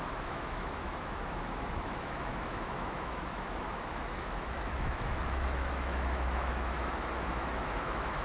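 Steady outdoor background noise, an even hiss over a low rumble. A single knock comes just under five seconds in, and the rumble grows louder right after it.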